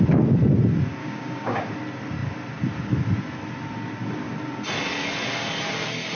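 Working noise of a stone-tile cutting saw, uneven grinding at first. About four seconds in, a steady, loud hiss of machine noise starts suddenly.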